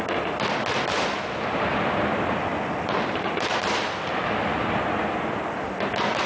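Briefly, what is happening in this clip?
Aerial firework shells bursting in quick succession.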